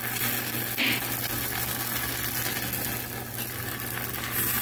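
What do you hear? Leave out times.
Pancakes frying with a steady sizzle in a nonstick frying pan.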